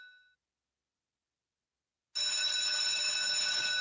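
Greyhound track bell rung twice as the hare is sent off. The first ring fades out in the first half second. After a spell of dead silence, a second ring starts sharply about two and a half seconds in and slowly fades.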